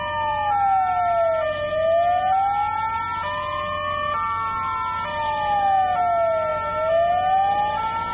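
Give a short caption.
Airport fire trucks' sirens sounding together.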